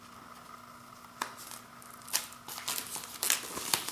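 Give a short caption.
Plastic shrink-wrap being torn open and peeled off a cardboard CD digipak, crinkling and crackling.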